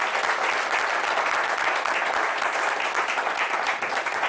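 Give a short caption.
Audience applauding.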